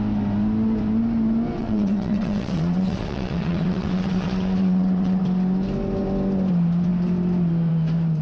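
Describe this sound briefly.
Folkrace car's engine, heard from inside the stripped, roll-caged cabin, running hard at high revs during a race on a dirt track.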